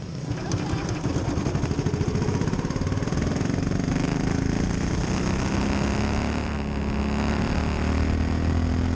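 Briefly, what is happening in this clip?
Quarter midget race car's small single-cylinder engine heard from onboard, running hard at racing speed.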